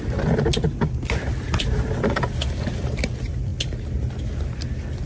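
Grape-picking shears snipping several times while a bunch of table grapes is cleaned of rotten berries on the vine: short sharp clicks, the loudest about a second in.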